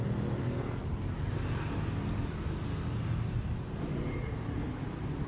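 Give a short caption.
Road traffic noise from passing vehicles: a steady engine rumble that carries on without a break.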